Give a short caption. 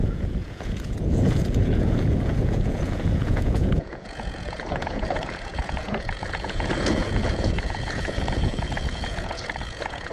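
Mountain bike ridden fast down a rough dirt forest trail: tyres rumbling over dirt and roots while the bike rattles, the rumble swelling and fading with the terrain and broken by sharp knocks.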